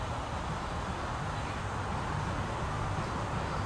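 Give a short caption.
Steady background noise like passing road traffic, with a few sharp clicks.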